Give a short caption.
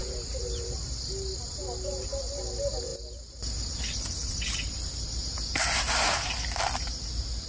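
Crickets and other insects chirping steadily in a high-pitched chorus.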